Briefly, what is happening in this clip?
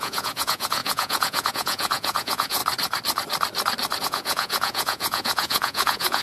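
Deer leg bone being ground back and forth on an abrasive stone to flatten it into blank stock for points: fast, even rasping strokes.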